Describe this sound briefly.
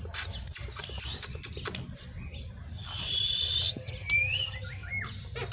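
Rose-ringed parakeet giving repeated harsh screeches, with bursts of rapid clicks and a few short gliding, whistle-like calls in between.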